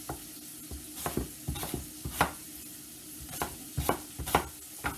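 Chef's knife dicing an apple on a wooden cutting board: sharp knocks of the blade hitting the board, irregularly spaced and in short runs of two or three quick chops.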